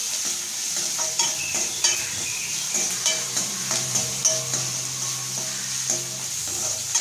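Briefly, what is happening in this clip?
Chopped onions, ginger and green chilli sizzling in hot sesame oil in a metal kadai.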